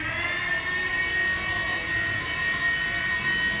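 Blade mSR fixed-pitch micro RC helicopter's electric motors and rotor whining as it lifts off and hovers on a fresh battery. The pitch rises a little in the first half second, then holds steady.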